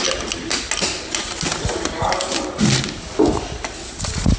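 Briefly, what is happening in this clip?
Irregular clicking and clattering from a metal cluster mailbox being opened and handled with keys, ending in a heavier thump.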